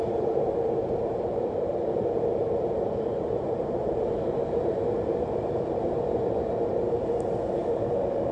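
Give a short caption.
Alstom Metropolis C830 metro train running steadily through a tunnel, heard on board: a constant rolling rumble with a held hum.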